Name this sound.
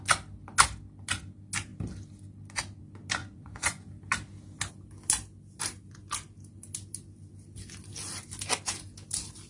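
slime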